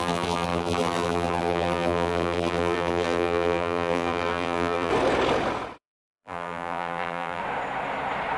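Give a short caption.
English Electric Class 37 diesel locomotive working hard as it hauls a sleeper train past.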